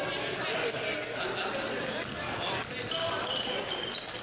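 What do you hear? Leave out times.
Basketball bouncing on a hardwood gym floor during play, with voices calling out and short high squeaks, echoing in a large gym.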